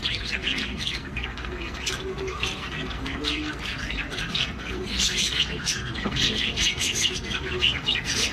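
Birds chirping and squawking, many short calls overlapping, busiest about five seconds in and again near the end.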